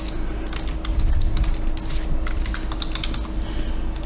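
Computer keyboard typing: an irregular run of quick key clicks.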